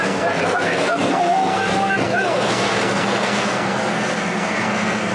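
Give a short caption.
Dirt-track race car engines running as the cars circle the oval, with people's voices over them.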